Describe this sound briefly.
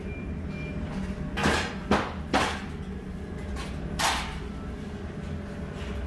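Restaurant kitchen hum with metal clatter as stainless-steel steam-table pans are handled.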